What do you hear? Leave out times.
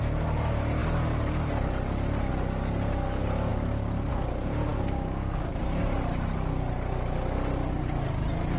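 A vehicle's engine running steadily with a low, even drone.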